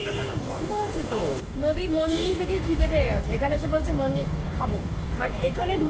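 Mostly people talking, over the steady noise of street traffic.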